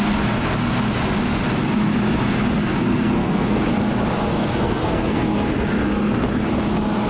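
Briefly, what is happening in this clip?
Three Yamaha 300 V6 four-stroke outboard motors running steadily at cruising speed, with wind buffeting the microphone.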